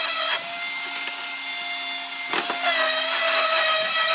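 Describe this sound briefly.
A corded circular saw spins up with a rising whine and cuts through a plywood panel.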